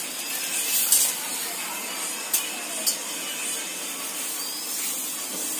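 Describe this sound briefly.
Steady hiss of spinach leaves blanching in hot water in a steel bowl on a gas stove.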